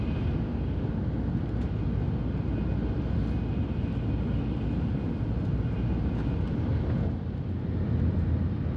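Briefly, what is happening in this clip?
Tokaido Shinkansen train running at high speed, heard from inside the passenger car: a steady, loud running noise.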